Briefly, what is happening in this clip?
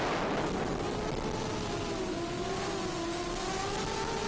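A quadcopter's SunnySuky 2204 2300kv brushless motors spinning DALPROP 5045 bullnose propellers, whining with a pitch that wavers up and down as the throttle changes.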